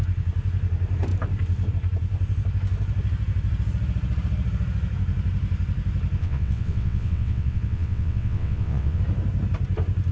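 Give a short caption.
Side-by-side UTV engine running steadily while the machine crawls down a rocky trail.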